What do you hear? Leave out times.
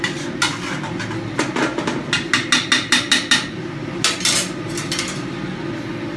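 Steady low rush of a kitchen exhaust hood.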